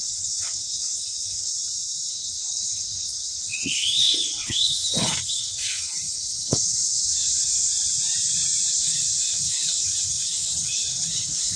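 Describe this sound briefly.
Steady high-pitched drone of insects in the forest.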